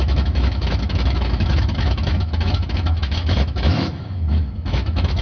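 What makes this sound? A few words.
truck engine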